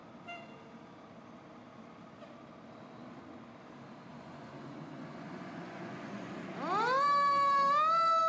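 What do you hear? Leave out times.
Fire engine pulling out of its station bay: its engine runs steadily.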